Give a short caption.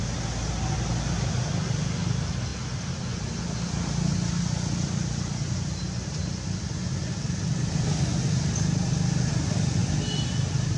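Steady low rumble of motor vehicle engines, swelling and easing slightly but never stopping.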